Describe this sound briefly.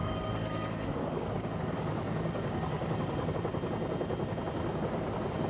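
Huey-type helicopter running: a steady fast beat of rotor blade slap over a constant turbine whine. The sound shifts abruptly a few times.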